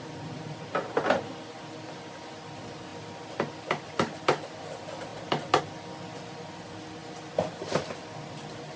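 Plastic and rubber clicks and knocks from a Jeep Wrangler YJ's air intake tube and airbox being worked loose and pulled off the engine by hand. They come in short clusters of two or three sharp knocks every second or two.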